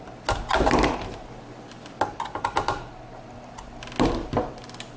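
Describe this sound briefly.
Sharp clicks and light clattering of a screwdriver working the mounting screws of a CPU cooler on a motherboard.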